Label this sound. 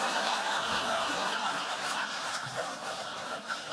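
audience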